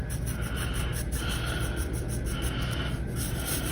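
Wooden pencil sketching on paper: a faint run of short scratchy strokes, each about half a second long.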